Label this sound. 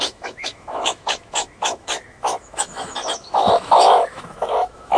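meerkat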